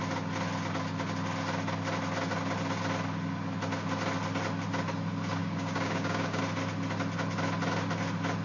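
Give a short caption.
1992 Ford F150's 302 (5.0 L) V8 idling fast and steady, heard from inside the cab. The owner blames the high idle on a faulty throttle position sensor.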